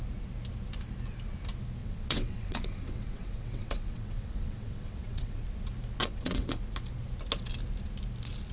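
Scattered sharp plastic clicks and taps from fingers handling and flicking an LED light-up fidget spinner, over a faint steady hum.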